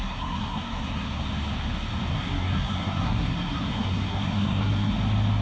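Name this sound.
boat engine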